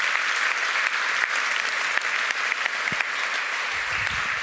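Conference audience applauding steadily at the end of a talk: a dense, even clapping. A few soft low thumps come near the end.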